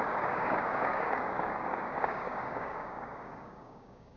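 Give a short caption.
Audience applause from many hands, starting at once, holding steady.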